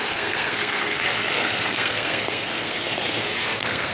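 Pool water feature splashing into a swimming pool, a steady rush of falling water. A single sharp click sounds near the end.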